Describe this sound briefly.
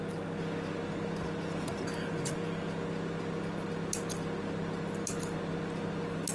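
Kitchen scissors snipping through slices of deli meat.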